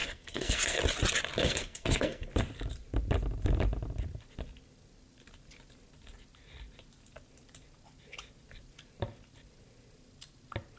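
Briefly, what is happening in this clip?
Hands squishing and stretching sticky purple glue slime, still setting as activator is added, in a plastic bowl: wet crackling and popping.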